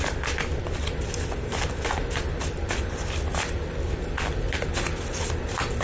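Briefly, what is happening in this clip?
A deck of tarot cards being shuffled by hand: a faint, irregular patter of card flicks and taps, with a few sharper snaps.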